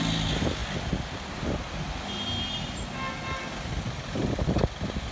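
Street traffic: car engines running in slow-moving city traffic, with low bumps on the microphone as the phone is carried.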